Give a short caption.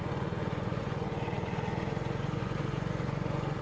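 Trailmaster Hurricane 200X mini bike's single-cylinder engine running steadily under way.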